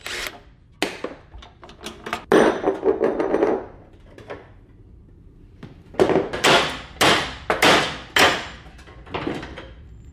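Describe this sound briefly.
Cordless impact driver running in a string of short bursts with a couple of pauses, hammering bolts loose on a steel lawn mower chassis.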